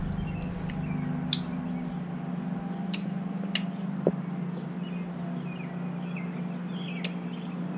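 Sharp single clicks every second or so from the light bar's handheld switch being tried, over a steady low hum, with a few faint bird chirps.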